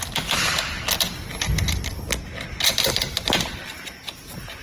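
Metal battery-cable ring terminals clinking on a battery's terminal post as they are fitted and fastened by hand: two sharp clicks about half a second in, a soft thump near two seconds, then a quick run of clicks around three seconds in.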